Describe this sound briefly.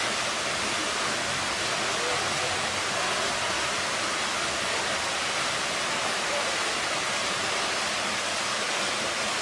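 Fountain jets splashing into their basin: a steady, even hiss of falling water.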